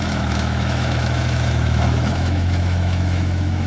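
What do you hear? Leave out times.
Diesel engine of a heavy earthmoving machine running steadily under working load, its level dipping briefly a few times, with a few sharp knocks scattered through.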